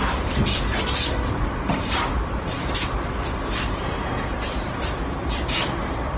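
A string of short swishes from a Cossack shashka sabre cut quickly through the air in close-quarters drills, coming in two bursts, the first near the start and the second past the middle.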